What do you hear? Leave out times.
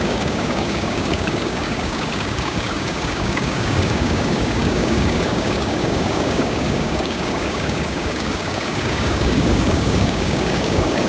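Lake Michigan waves breaking and washing over a rocky, cobbled shore, water rushing and trickling between the stones.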